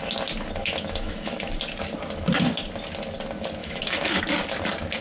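Kitchen tap running into a stainless steel sink as raw beef liver is rinsed, with scattered small splashes and handling noises and one louder knock or splash about two and a half seconds in.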